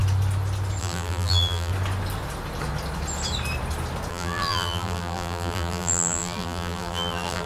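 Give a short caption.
Lesser goldfinch singing: a long, rambling run of high twitters, chips and short slurred whistles.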